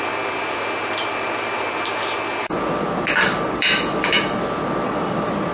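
Kitchen knife blade clicking and tapping against a glass serving plate while cutting set kalakand into squares: a few faint clicks, then a cluster of louder sharp clicks about three to four seconds in.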